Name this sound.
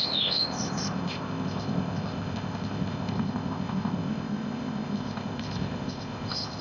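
bird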